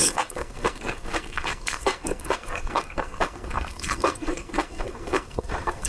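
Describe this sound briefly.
Close-miked eating sounds through a clip-on microphone: wet chewing and smacking, with slurps as strands of saucy food are sucked in, making a dense run of small clicks and squelches.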